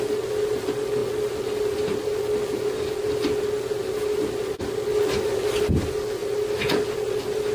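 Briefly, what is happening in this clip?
Light clicks and taps from a screwdriver hand-driving a Phillips screw into a particleboard bookcase panel and from the panel being handled.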